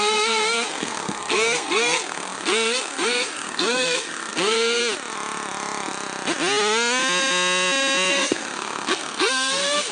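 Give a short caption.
Gas-powered pole saw revving up again and again as it cuts tree limbs.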